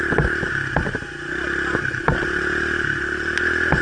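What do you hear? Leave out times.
Honda XR70's small four-stroke single-cylinder engine running under way.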